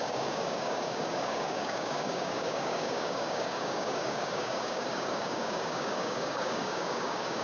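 Frio River water rushing steadily, a constant even hiss.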